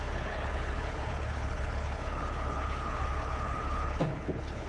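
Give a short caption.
Heavy rotator tow truck's diesel engine running steadily while its boom holds a load.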